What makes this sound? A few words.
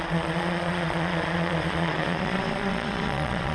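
quadcopter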